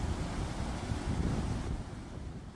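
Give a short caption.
Muddy floodwater rushing over rocks in a steady roar.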